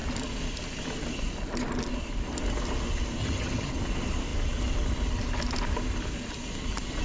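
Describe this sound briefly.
Mountain bike riding down a dirt trail: wind noise on the microphone with tyre roar and the rattle and knocks of the bike over rough ground.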